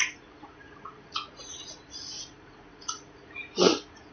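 Close-up eating sounds of rice and chicken curry eaten by hand: short wet chewing clicks and lip smacks, with fingers sucked clean. The loudest, fullest smack comes near the end.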